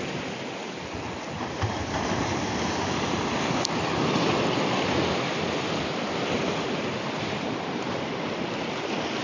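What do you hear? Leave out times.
Sea surf washing onto the shore in a continuous rush that slowly rises and falls, with wind on the microphone.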